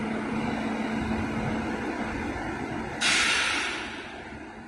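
Indian Railways diesel locomotive running with a steady low rumble and hum. About three seconds in there is a sudden loud hiss of air released from the brakes. The hiss fades over a second or so, and the whole sound dies away near the end.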